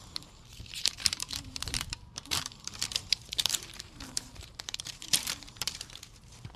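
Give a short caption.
Wrapping of a Snackles surprise-toy ball being peeled, torn open and crinkled by hand, with many sharp crackles.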